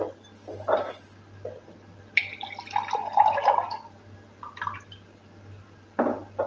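Water poured from a glass into a steel pan already holding water: faint trickling and dripping in a few short spells, with a longer splash about two and a half to four seconds in.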